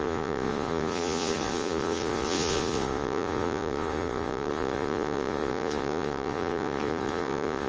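Steady hum of a kitchen fan over coconut milk heating toward the boil in a non-stick wok, with a burst of hissing from about one to three seconds in.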